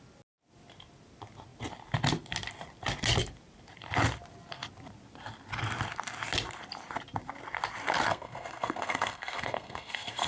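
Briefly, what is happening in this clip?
A brown-paper book parcel sealed with plastic packing tape is handled and torn open by hand.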